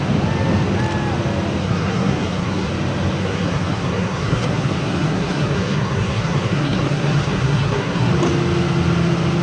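Stewart & Stevenson 4x4 military truck's diesel engine running hard and steady under load as it drags a heavy weight-transfer pulling sled.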